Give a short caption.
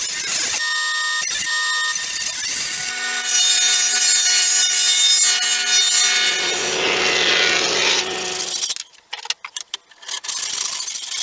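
Woodworking machinery running and cutting jack wood boards, in several short edited segments.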